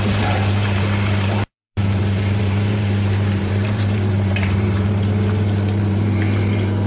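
Ground beef and bean mixture cooking in a frying pan, a soft hiss of sizzling over a steady low hum. The sound cuts out briefly about one and a half seconds in and again just before the end.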